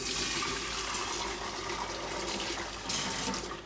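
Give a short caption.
Stainless-steel pots and a colander clinking.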